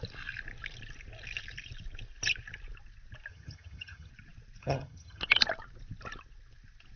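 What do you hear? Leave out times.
Water sloshing and gurgling against an action camera at and just under the sea surface, with a steady low rumble and scattered sharp clicks and knocks.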